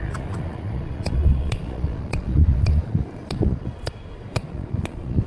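A series of sharp clicks, about two a second, starting a second or so in, over a low rumble.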